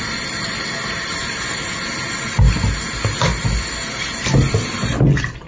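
Bathroom sink faucet running steadily, water pouring into the basin, with a few short dull thumps, the loudest about two and a half seconds in. The running water cuts off suddenly near the end.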